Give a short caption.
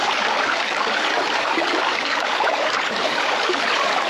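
Shallow river rippling over rocks.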